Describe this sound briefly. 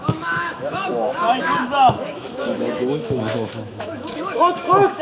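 Voices calling out and talking during a football match, with a couple of short sharp knocks.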